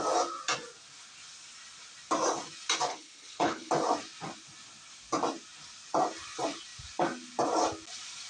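Metal spoon scraping and knocking against an aluminium kadai in irregular strokes as onions and tomatoes are stirred, over a steady sizzle of the vegetables frying in oil.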